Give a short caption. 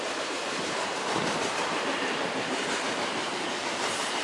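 Freight train of double-stack container cars and centerbeam lumber flatcars rolling steadily past on a steel girder bridge, a continuous clatter of steel wheels on the rails.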